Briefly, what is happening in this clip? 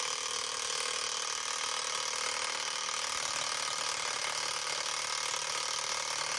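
Cordless impact wrench running continuously as it turns the screw of a C-frame ball joint press, pressing a new lower ball joint into a steering knuckle.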